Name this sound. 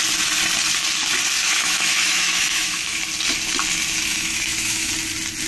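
frying fish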